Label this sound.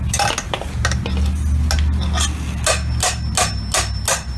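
hammer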